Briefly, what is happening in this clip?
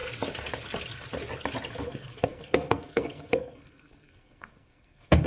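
Diced aubergine cubes tipped from a silicone colander into a stainless steel mesh sink strainer: a rushing patter of pieces falling onto the mesh.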